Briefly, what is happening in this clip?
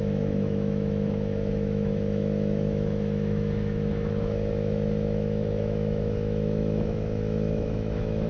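Engine of the vehicle carrying the camera running at a steady cruising speed, heard from on board, with road and wind noise.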